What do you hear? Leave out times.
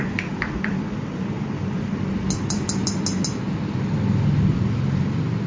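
Rose-ringed parakeet's beak tapping and nibbling at a metal bowl held up to it, giving small clinks and quick runs of sharp clicks several times, over a steady low hum.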